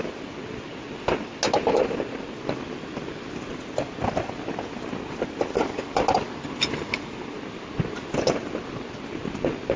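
A steel hand tool scraping and clinking against the inside of a brass bowl, in short clusters of clicks a second or two apart.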